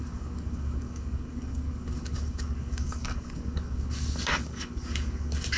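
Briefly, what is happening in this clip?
Small clicks, ticks and scrapes of a pointed tool and a plastic zip tie working on a small steel ball bearing, prying at its shield and scooping grease from among the balls, over a low steady hum.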